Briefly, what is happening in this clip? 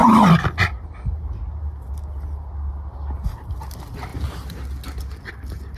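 Two Jack Russell terriers play-wrestling, panting and giving short vocal bursts.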